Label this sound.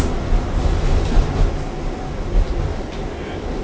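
tram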